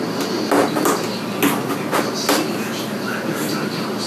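Cardboard box knocking and crackling as a cat moves and paws inside it: about five sharp knocks in the first two and a half seconds, the first the loudest.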